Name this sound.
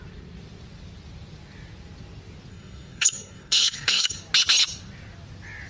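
black francolin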